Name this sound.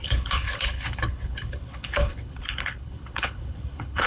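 mechanical keyboard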